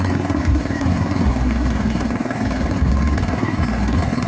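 Small engine running steadily, driving the water pump that drains the fish pond, with irregular low rumbles underneath.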